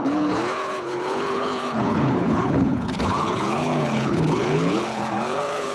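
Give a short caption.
A rock bouncer's LS V8 revving hard again and again as it claws up a dirt hill climb.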